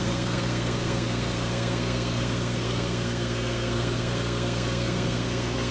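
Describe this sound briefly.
Portable sawmill's engine running steadily.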